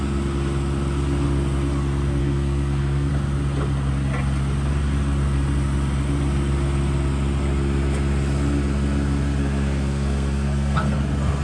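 Diesel engines of construction machinery, a small ride-on double-drum roller and a tracked excavator, running with a steady low drone, with a short knock near the end.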